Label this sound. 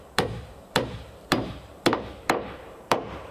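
hammer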